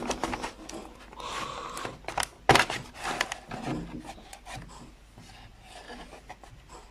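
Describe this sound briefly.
Fingers rubbing, scraping and tapping over a cardboard Milka advent calendar while picking at its doors.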